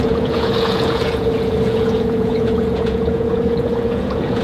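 Oceanvolt electric saildrive motor running steadily at about 930 rpm under a load of roughly 1 kW, a constant two-note hum, over the wash of water and wind along the hull.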